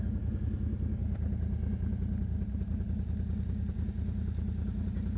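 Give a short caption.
Can-Am Outlander 1000R ATV's V-twin engine running at a steady, even speed.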